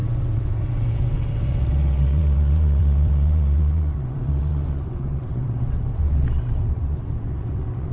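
Car driving, heard from inside the cabin: a steady low drone of engine and road noise, its lowest part shifting a little about halfway through.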